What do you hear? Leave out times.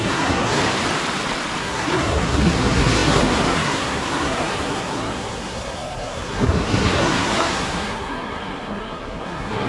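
Rough sea surf.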